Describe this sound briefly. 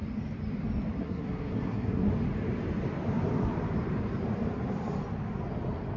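Low rumbling noise of a passing vehicle.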